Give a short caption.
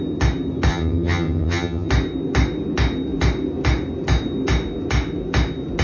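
Hand hammer striking a red-hot steel bar on an anvil while forging a fire poker.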